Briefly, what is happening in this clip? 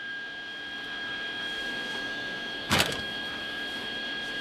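MIG welder arc crackling as spot welds are laid on the sheet-steel rear quarter panel of a 1966 Impala.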